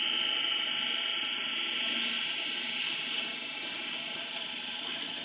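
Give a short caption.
Syil EX250 CNC lathe taking 40-thou roughing cuts on a 3-inch bar at 1600 rpm: a loud, steady spindle whine with the hiss of the tool cutting and chips spraying.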